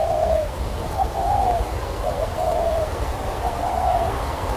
Lieyu Township, Kinmen County - In the woods
In the woods, the wind, Birds singing
Zoom H2n MS +XY